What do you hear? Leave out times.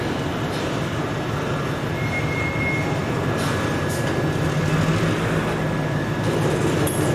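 Loaded flatcars rolling slowly, wheels clicking and knocking over rail joints and the crossing.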